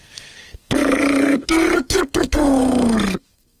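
A man vocally imitating the sound of computer data played from an audio cassette: a drawn-out, pitched vocal noise broken by a few short gaps, sliding down in pitch at the end.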